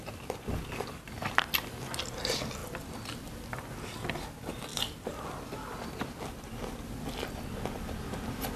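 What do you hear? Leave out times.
Close-miked eating with the hand: chewing, smacking and crunchy bites of fried chicken and vegetables, with many short clicks.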